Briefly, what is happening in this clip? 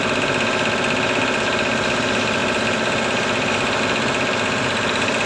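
An engine idling steadily, with an even, unchanging pitch and a fine rapid pulse.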